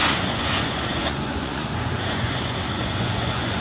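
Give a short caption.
Double-stack intermodal container cars of a CN freight train rolling by slowly, a steady rumble of steel wheels on rail.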